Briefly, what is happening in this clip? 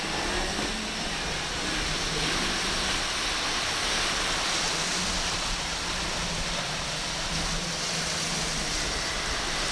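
Rough surf and breaking waves making a steady rush, with the low drone of boat outboard engines running beneath it.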